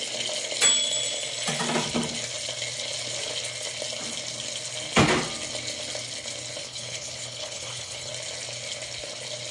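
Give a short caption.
A knife chopping onion on a cutting board.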